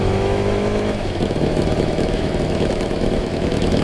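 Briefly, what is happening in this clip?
1996 Kawasaki ZX-11's inline-four engine running under way.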